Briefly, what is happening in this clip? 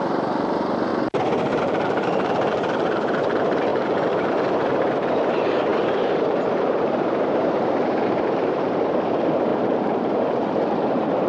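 Steady rumbling noise of ride-on miniature trains running on the track, wheels rolling on the rails.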